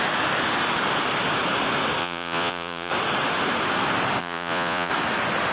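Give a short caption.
Muddy floodwater from a flash flood plunging over a cliff into a canyon: a loud, steady rush of falling water.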